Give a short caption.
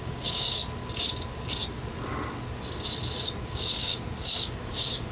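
Straight razor scraping through two days' stubble on a lathered face.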